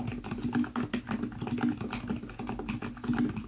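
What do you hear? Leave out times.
Continuous typing on an Mstone Groove T mechanical keyboard fitted with fully lubricated silent Coral 45 g tactile switches, a low-noise non-clicky switch. It makes a steady stream of low, soft keystrokes.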